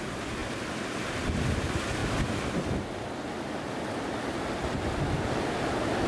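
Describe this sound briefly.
River rapids rushing over rocks: a loud, steady wash of white water, with wind gusting on the microphone.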